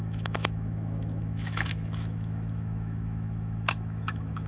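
A steady low hum with a few sharp clicks and taps scattered through it.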